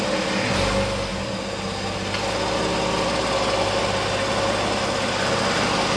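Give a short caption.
Porsche 911 (991-generation) flat-six engine idling steadily.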